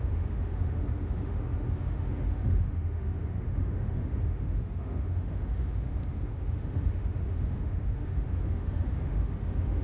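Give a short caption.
Steady road and engine noise inside a car cabin at freeway speed: a low, even rumble.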